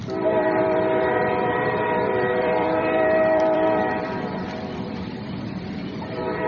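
Multi-tone train horn sounding continuously as a held chord over a steady low rumble of a running train. It swells, eases off somewhat past the middle, and grows louder again near the end.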